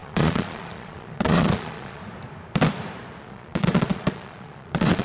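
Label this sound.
fireworks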